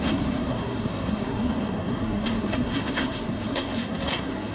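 Light ticks and taps of paper and chipboard being pressed down by hand onto patterned paper, several small clicks in the second half, over a steady low hum of room tone.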